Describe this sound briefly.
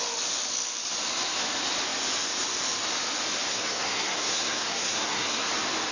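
1998 Intorex RM-115 automatic copy lathe running and turning wood blanks: a steady, loud hiss of cutting over a constant motor hum, the cutting noise easing briefly now and then.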